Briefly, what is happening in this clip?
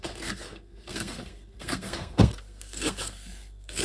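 Kitchen knife chopping green onions on a wooden cutting board.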